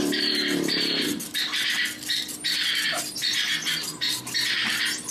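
Aerosol spray can of Diton Premium silver metallic paint hissing in short repeated bursts, about one to two a second with brief gaps, as the base coat is sprayed onto a motorcycle wheel rim.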